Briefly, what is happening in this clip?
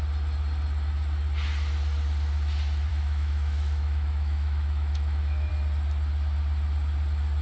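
Long Island Rail Road diesel locomotive idling with a steady, loud, low rumble.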